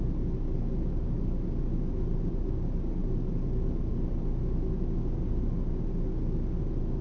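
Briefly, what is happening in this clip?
Steady low rumbling hum of background noise, unchanging, with no distinct events.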